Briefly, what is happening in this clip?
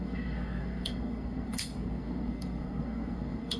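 Folding knife's blade and lock clicking as the blade is cycled to test the freshly adjusted pivot tension: four sharp clicks in two pairs.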